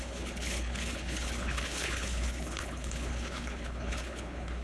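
Plastic fish-shipping bags and packing material rustling and crinkling as they are handled and lifted out of a cardboard box, with one sharp click a little before three seconds in, over a steady low hum.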